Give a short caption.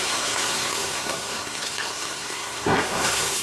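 Diced matsutake mushrooms frying in chicken fat in a cast-iron pot, with a steady sizzle. A wooden spatula stirs them and knocks against the pot a few times.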